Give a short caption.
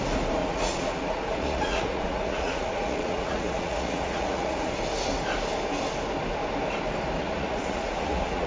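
Running noise of an EN57 electric multiple unit heard inside its passenger car: a steady rumble of the wheels on the track.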